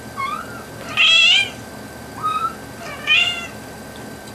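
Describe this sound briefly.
Young kittens, about four and a half weeks old, mewing in a run of about six short high calls.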